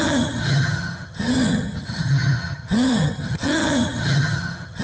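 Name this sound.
gasp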